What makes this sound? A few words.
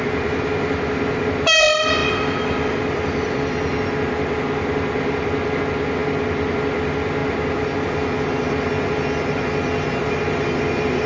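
train horn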